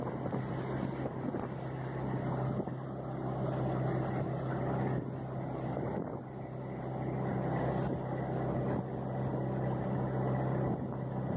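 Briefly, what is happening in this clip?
Engine of a wooden river passenger boat running at a steady cruise, a constant low drone with water rushing along the hull.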